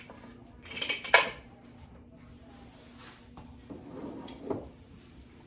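Knocks and clinks of kitchen items handled on the counter: a wooden rolling pin laid into a wicker basket and a lidded glass canister of dog kibble picked up and set down. The loudest knocks come about half a second in, with softer ones around three and a half to four and a half seconds in.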